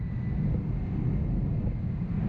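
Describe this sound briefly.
Nozomi Shinkansen bullet train running at speed, heard from inside the passenger car.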